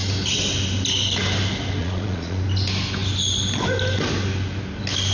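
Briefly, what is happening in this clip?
Badminton rally in a large echoing hall: sharp smacks of rackets striking the shuttlecock several times, mixed with short squeaks of court shoes, over a steady low hum.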